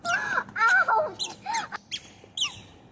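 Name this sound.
squeaky shoes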